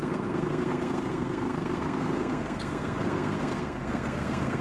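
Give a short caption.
Sailboat's rebuilt inboard diesel engine running steadily under way, with noise from the camera tripod vibrating against the boat.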